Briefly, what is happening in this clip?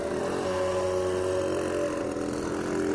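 Pocket bikes' small engines running with a steady, high-pitched engine note that shifts in pitch a couple of times.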